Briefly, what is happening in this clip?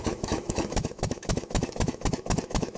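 Old Lister-type single-cylinder diesel engine running steadily with a regular, even exhaust beat, under load driving an irrigation water pump.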